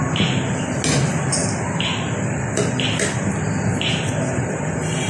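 Knife cutting through a slab of coconut-topped barfi on a ceramic plate: soft scrapes of the blade through the sweet, with sharp clicks of the blade against the plate, the loudest about a second in and two more around three seconds in, over a steady low hum.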